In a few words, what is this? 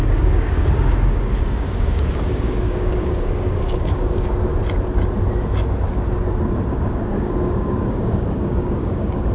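road traffic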